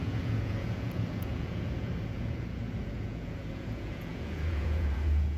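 Steady low rumbling background noise that swells into a louder low hum in the last second and a half, with two sharp clicks just before the end.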